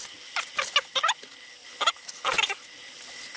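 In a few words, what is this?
leather thong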